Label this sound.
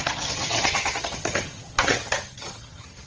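plastic wrap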